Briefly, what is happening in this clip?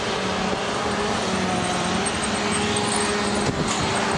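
Road traffic: a vehicle engine drones steadily close by over a constant rush of traffic noise.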